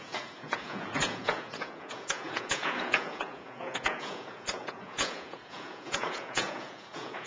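Chess pieces clicking and knocking on a board, an irregular series of sharp taps a few times a second over low room murmur.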